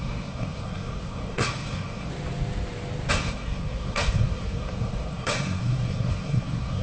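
Machete chopping at wood: five sharp strokes at uneven gaps of one to two seconds, the first, about one and a half seconds in, the loudest.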